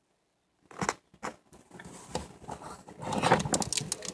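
Plastic action figures clattering and rustling against each other and the sides of a plastic storage tub as they are rummaged through, starting with a few clicks and growing busier and louder toward the end.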